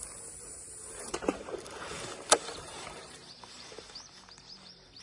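Gan Craft Jointed Claw Shaku-One big-bait swimbait cast out and hitting the pond surface with one sharp splash about two seconds in. The splashdown is a deliberate attention-getting sound for bass.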